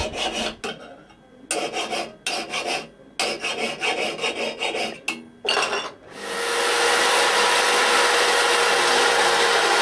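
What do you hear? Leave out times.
Steel shotgun part, a trigger guard, being worked with a hand file.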